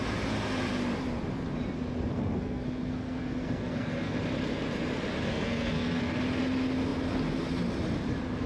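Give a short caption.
A car driving on the road: engine running under steady tyre and wind noise, its note shifting a little in pitch as the speed changes.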